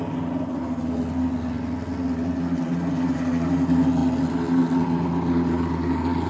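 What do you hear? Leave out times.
Thermal fogging machine spraying mosquito insecticide fog.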